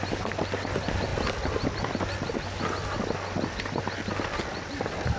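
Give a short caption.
Footsteps of several fell runners coming up a dry, hard-packed dirt path: many irregular footfalls throughout, over a steady low hum.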